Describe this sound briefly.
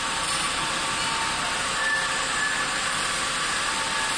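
Steady machine-shop background noise: an even hiss with faint steady hum tones.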